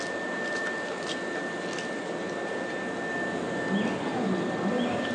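Railway station platform ambience: a steady hum of background noise with a thin, steady high tone, and a voice briefly heard about three and a half seconds in.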